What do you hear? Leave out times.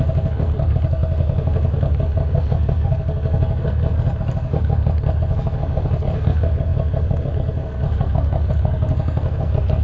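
Snowmobile engine idling steadily.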